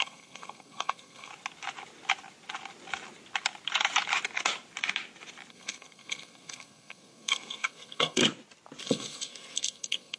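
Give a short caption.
Hands handling a plastic Tomy toy train: irregular clicks, taps and crackly rattling of small plastic parts.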